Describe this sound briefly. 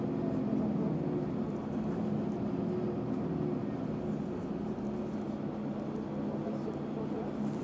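Inside a Mercedes-Benz Citaro G C2 NGT articulated natural-gas city bus under way.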